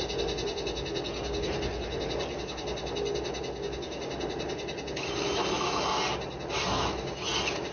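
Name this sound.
formwork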